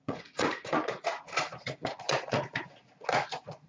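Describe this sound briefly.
Hockey card packaging being handled and opened: a run of crinkles and clicks.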